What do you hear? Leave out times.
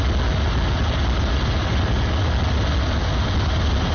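Helicopter rotor and engine noise heard from inside the cabin in flight: a loud, steady low drone with a faint, even whine above it.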